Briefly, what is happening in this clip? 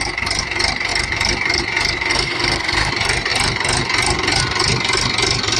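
Mahindra 475 DI tractor's four-cylinder diesel engine running steadily under load, pulling a two-row potato planter through tilled soil, with an even rhythmic throb.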